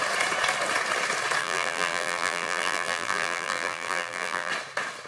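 Church congregation applauding, the clapping fading away near the end.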